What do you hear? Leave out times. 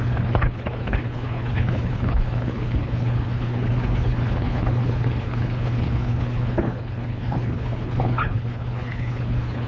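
Steady hum and hiss of an old optical film soundtrack.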